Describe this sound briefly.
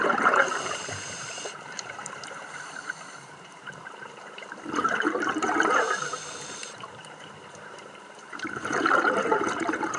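Scuba diver breathing through a regulator underwater: three long bubbling exhalations, with a short hiss of inhalation between them.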